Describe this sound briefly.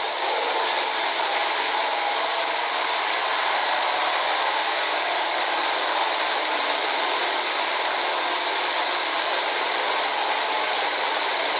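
Bench drill press running steadily as a hollow core bit grinds into a tape-wrapped glass bottle.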